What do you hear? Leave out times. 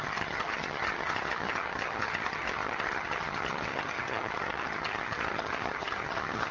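Congregation applauding: steady, dense clapping.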